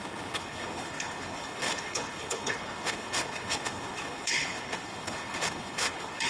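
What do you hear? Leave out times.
Scattered small clicks and taps of a metal hand tool and stiff wire leads against a steel radio chassis during wiring work.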